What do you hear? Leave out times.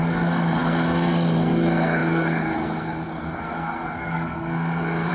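Diesel pickup truck doing a burnout: the engine is held at high, steady revs while the rear tires spin on the pavement.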